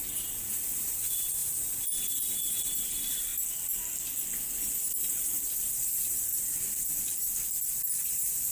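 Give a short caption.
Butter sizzling in a hot non-stick frying pan under bread slices, a steady high hiss with fine crackling. A few light clinks of bangles are heard as grated cheese is sprinkled on.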